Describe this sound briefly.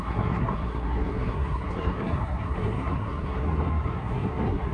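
Cabin noise inside a running N700S Shinkansen car: a steady, dense rumble of the train on the rails, with a faint steady tone above it.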